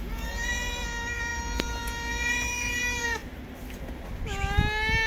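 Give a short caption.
Stray cats meowing.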